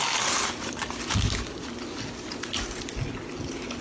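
Paper sandwich wrapper crinkling for the first moment, then a single dull thump about one and a half seconds in, followed by faint small clicks of eating and chewing.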